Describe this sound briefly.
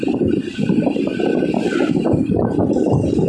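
Road and wind noise from a car driving along a street.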